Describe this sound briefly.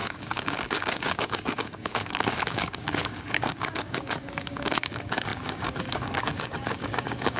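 White cement packet crinkling and rustling as it is shaken and tapped to pour the powder onto a steel plate.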